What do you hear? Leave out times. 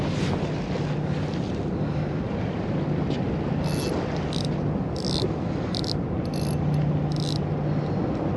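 Steady low hum, like a distant engine, under wind and sea noise.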